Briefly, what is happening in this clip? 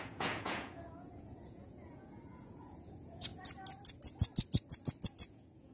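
Velvet-fronted nuthatch giving its rapid 'nembak' call.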